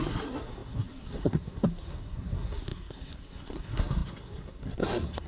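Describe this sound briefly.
Irregular knocks, taps and rustling of handling in an inflatable boat, as a caught fish and the fishing gear are moved about.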